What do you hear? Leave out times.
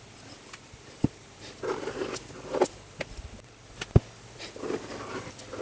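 Wooden-free white rolling pin rolled back and forth over a sheet of pastry on parchment paper, with scraping and swishing of the paper over the floured board.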